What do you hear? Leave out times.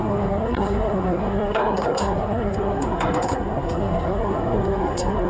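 Steady drone and hum of shipboard machinery with a constant rushing noise on deck.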